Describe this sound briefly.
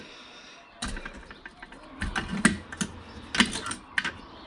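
Irregular sharp clicks and clinks of hand tools being handled.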